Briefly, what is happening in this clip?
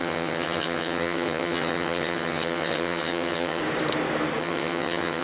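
Light metallic clicks and ticks at irregular intervals from the linkage of a homemade bandsaw blade sharpener cycled by hand: a wooden cam wheel turned against a spring-loaded pusher rod. A steady hum runs underneath.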